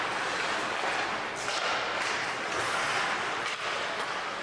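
Ice hockey game sound in a rink: a steady noisy wash of play and crowd, with a few short sharp sounds about one and a half to two and a half seconds in and again near the end.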